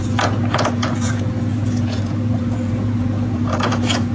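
A few short plastic clicks and taps as wire plugs are handled and pushed onto a printer circuit board: three in the first second and two near the end. A steady low electrical hum runs underneath.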